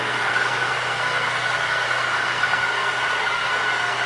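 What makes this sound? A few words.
motorcycle engine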